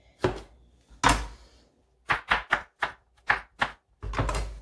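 Chef's knife chopping bell peppers on a plastic cutting board: two single cuts, then a quick run of about eight chops, and a longer stroke near the end.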